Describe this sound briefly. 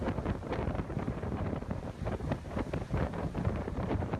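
Sea Ray 650 Fly motor yacht running fast on plane: steady engine and water rush, with wind buffeting the microphone throughout.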